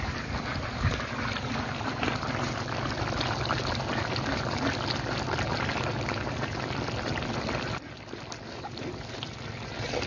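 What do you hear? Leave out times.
Fish curry boiling in an open clay pot over a wood fire.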